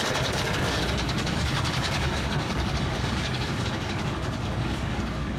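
Automatic car wash working on the car, heard from inside the cabin: a rapid, even drumming on the body fades about half a second in, leaving a steady rushing rumble.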